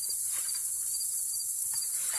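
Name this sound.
cricket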